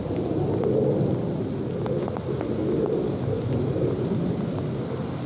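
Steady low background noise with a few sharp clicks: one a little under a second in, two close together a little over two seconds in, and one about three seconds in.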